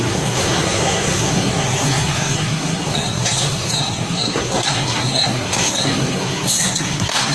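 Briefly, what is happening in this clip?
Steady road-traffic noise with a low engine hum, and a scattering of short sharp knocks and clicks as the knife and fish pieces are handled on the wooden chopping block.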